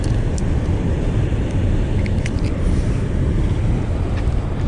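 A steady low outdoor rumble, like wind on the microphone or distant rushing water, with a few faint clicks from handling fishing tackle.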